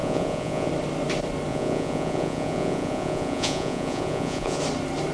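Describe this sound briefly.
A steady machine hum.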